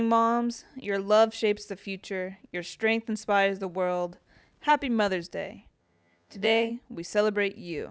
Speech > Solo speech
Inspirational Mother's Day Message – Uplifting and Proud
An uplifting and inspirational Mother’s Day voice-over, perfect for motivational videos, celebrations, and heartfelt thank-you messages. "To all the amazing moms — your love shapes the future, your strength inspires the world. Happy Mother’s Day. Today, we celebrate YOU!"